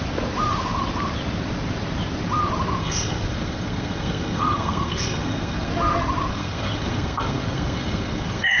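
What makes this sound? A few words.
rooster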